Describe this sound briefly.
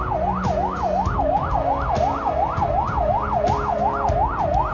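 Emergency vehicle siren on a fast yelp.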